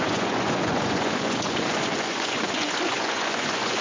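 Steady rain falling on wet sand and umbrellas, a constant hiss with a few drops ticking close by.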